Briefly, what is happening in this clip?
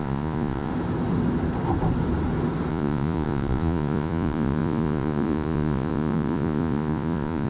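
A car's steady engine hum and road noise heard from inside the cabin while cruising on a motorway.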